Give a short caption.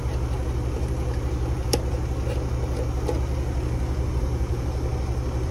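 2 CFM cordless vacuum pump running steadily with a low hum, pulling a vacuum on a newly installed AC condenser's refrigerant lines.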